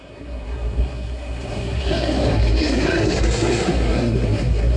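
Åkerman excavator's diesel engine running, its rumble rising over the first two or three seconds and then holding steady.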